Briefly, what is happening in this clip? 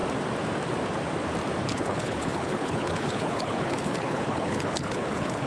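Steady rush of a river flowing over stones.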